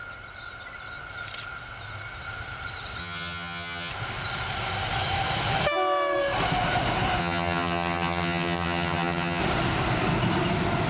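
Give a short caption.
Five Pacific National NR class diesel-electric locomotives (GE Cv40-9i) approaching, their engine sound swelling slowly from far off.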